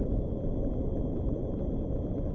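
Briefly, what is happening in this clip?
Steady low rumble of wind and road noise on a bicycle-mounted camera's microphone while riding.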